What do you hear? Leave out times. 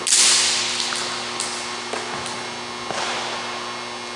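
Plastic juggling rings smacking into the hands and clattering onto a gym floor, sharp knocks that echo in the large hall.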